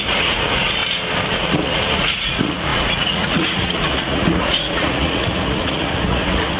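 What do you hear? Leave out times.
Demolition excavator working a rubble pile with its grab: engine running under load, with continuous crunching and clattering of broken debris.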